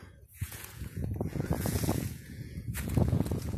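Footsteps crunching through dry leaf litter and sticks: an irregular run of crackles and snaps that grows louder about a second in.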